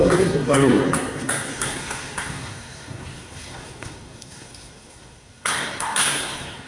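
Table tennis ball ticking in a quick run of fading bounces, then two sharp pings about half a second apart as the ball is struck back and forth, each with a reverberant tail in a large hall.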